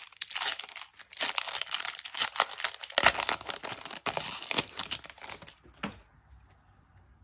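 Foil wrapper of a FIFA 365 trading-card booster pack being torn open and crinkled by hand as the cards are pulled out. The crinkling stops about five and a half seconds in.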